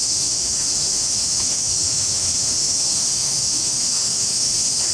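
A chorus of cicadas droning steadily and high-pitched in the trees.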